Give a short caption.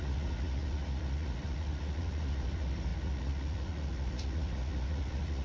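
Class 04 diesel shunter's Gardner 8L3 eight-cylinder diesel engine idling steadily, heard from inside the cab as a low, even drone, being run up to temperature after months out of use.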